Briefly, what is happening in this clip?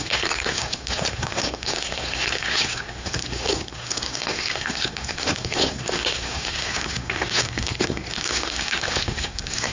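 Fluffy slime mixed with foam beads being squeezed, folded and stretched by hand, giving an irregular run of sharp sticky crackles and pops.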